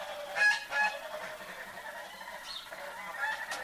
Largu, 01.Nov.2008 - 7:30am